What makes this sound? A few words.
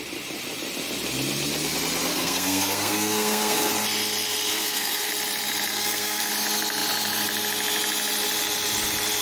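belt grinder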